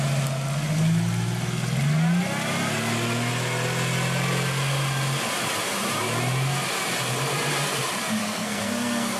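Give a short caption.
Jeep Wrangler engine revved up and down over and over as the Jeep pushes through mud and a flooded mud hole, with tyres churning and muddy water splashing.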